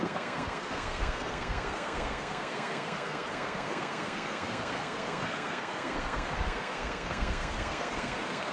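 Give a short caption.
River water rushing steadily over rocks below a dam, with gusts of wind buffeting the microphone.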